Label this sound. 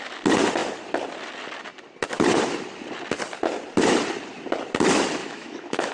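fireworks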